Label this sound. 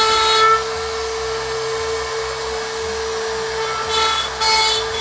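CNC router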